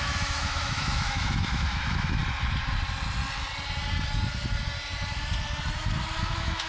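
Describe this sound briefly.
Electric drive motor of a homemade RC trimaran running on a 4S LiPo: a steady high whine with several overtones that shifts pitch slightly and grows brighter as the boat passes close.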